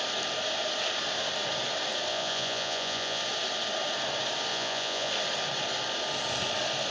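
Steady, unbroken rushing noise of a running appliance that blows air, loud enough to cover the room.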